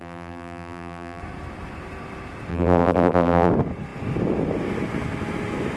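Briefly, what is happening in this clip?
Mondial 4-litre air fryer's fan running steadily as it preheats.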